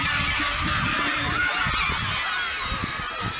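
A crowd of young spectators' voices shouting and cheering together, many overlapping high-pitched calls, urging on runners in a race.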